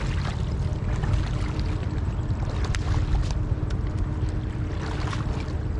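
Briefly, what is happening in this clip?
Wind rumbling on the microphone over light sloshing and splashing of shallow lake water.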